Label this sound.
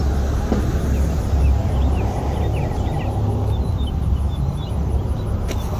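outdoor ambience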